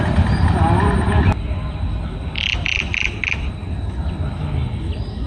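A frog calling: four short croaks in quick succession about two seconds in, the loudest sound here. Before it, a low rumbling noise runs for about two seconds and cuts off suddenly.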